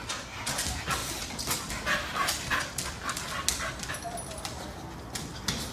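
Dog panting and whimpering in short repeated breaths.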